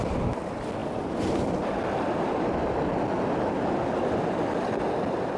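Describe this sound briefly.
Sea surf washing onto a rocky shore, with wind gusting across the microphone. The noise builds.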